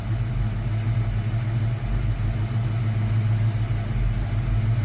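Fox-body Ford Mustang engine idling steadily, with the hood up. The owner suspects a ticking lifter in it.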